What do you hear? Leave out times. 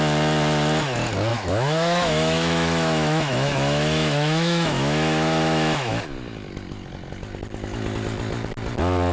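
Two-stroke chainsaw cutting through a poplar trunk at full throttle, its pitch dipping again and again as the chain bites into the wood.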